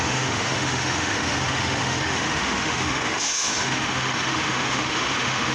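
Heavy diesel engine idling steadily, with a brief hiss about three seconds in.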